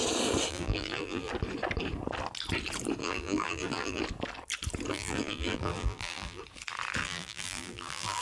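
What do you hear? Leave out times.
Close-miked eating of cold noodles: wet slurping and chewing with many small smacks and clicks, and several louder slurps along the way.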